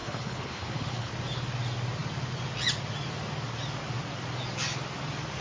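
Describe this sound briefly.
Indian ringneck parakeets beating their wings in the rain, giving short sharp squawks.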